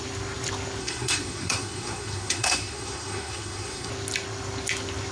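Metal spoon clinking and scraping against a ceramic plate while eating: about five short sharp clinks, the loudest about halfway through, over a steady low hum.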